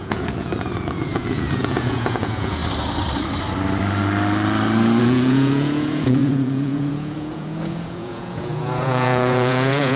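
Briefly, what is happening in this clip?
BMW GT3 race car engines on track, rising and falling in pitch with gear changes.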